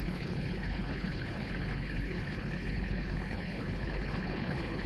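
Heavy truck's diesel engine running steadily at low revs.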